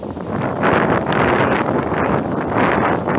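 Loud, steady rushing noise of wind buffeting the microphone, starting suddenly.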